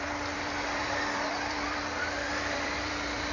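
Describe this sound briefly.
Diesel tractor engines running steadily at a maize silage clamp as tractors drive over and pack the chopped maize, with a constant hum throughout.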